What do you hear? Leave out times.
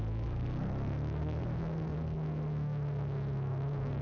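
Motorcycle engine running on the road under loud wind rush on an onboard camera's microphone.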